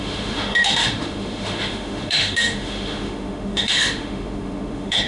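A metal spoon clinking and scraping against a copper saucepan while scooping glaze, about half a dozen separate clinks, some ringing briefly.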